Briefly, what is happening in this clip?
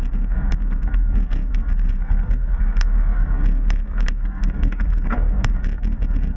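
Mountain bike riding a rough dirt trail, heard through a bike-mounted camera: a heavy, steady low rumble of wind and trail vibration with constant small clicks and rattles from the rough ground.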